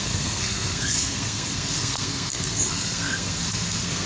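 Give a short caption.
Steady outdoor background noise with a low hum under it, broken by a few faint short rising chirps and a handful of sharp clicks.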